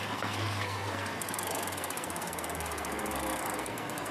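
Bicycle freewheel hub clicking rapidly as the bike coasts close by, starting about one and a half seconds in and stopping near the end, over a low steady hum.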